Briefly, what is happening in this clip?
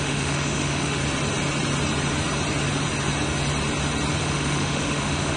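Steady cockpit noise of a Cessna Citation M2 twin-turbofan business jet in flight: a constant low hum under a rushing of engine and airflow noise, unchanging throughout.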